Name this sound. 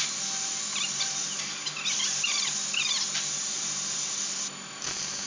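MIG welder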